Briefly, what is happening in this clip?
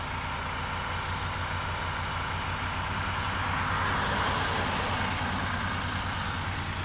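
Diesel engine of a Cat 262 skid steer loader running steadily at a constant speed, heard from inside the cab, with a faint steady whine above the low hum.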